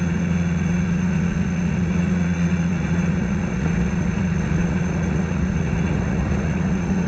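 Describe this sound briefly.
Home-built quadcopter's motors and propellers droning steadily in flight, heard from a camera slung right under the airframe.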